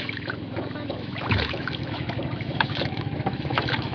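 Water splashing and dripping as a wet fishing net is hauled hand over hand out of the sea into a wooden outrigger canoe, with many small sharp splashes and a dull thump about one and a half seconds in. A steady low hum runs underneath.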